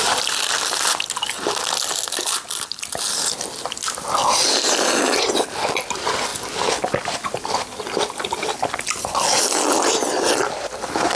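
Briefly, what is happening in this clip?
Close-miked biting and chewing of juicy red watermelon flesh from a yellow-rinded half-moon watermelon: wet crunches, smacks and mouth clicks.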